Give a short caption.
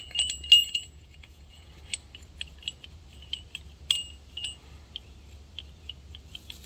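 Metallic clicking and clinking from a lever hand winch and its steel wire rope and hook.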